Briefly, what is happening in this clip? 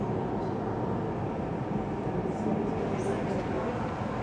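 Steady background noise with indistinct voices mixed in.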